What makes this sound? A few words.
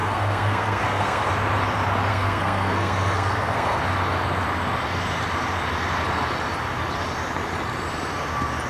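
background noise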